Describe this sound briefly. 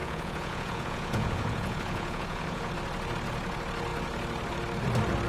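Heavy truck engine idling steadily, with a few brief louder moments.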